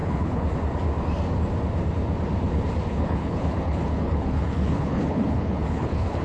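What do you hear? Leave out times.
Tyne and Wear Metro Class 994 Metrocar running between stations, heard from inside the passenger saloon: a loud, steady low rumble of wheels on rail and running gear.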